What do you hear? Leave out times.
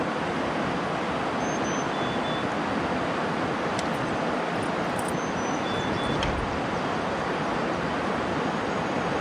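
Steady rushing of river water over a rocky shoal.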